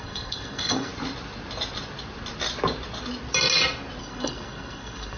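A hand spreading gram-flour paste over a colocasia leaf on a stone counter: soft scattered rustles and taps, with one brief, much louder clatter about three and a half seconds in.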